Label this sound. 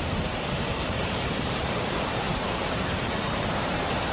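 ocean surf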